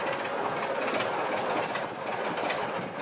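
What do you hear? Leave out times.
Train moving slowly along the line, wheels clicking irregularly over the rail joints, growing gradually louder.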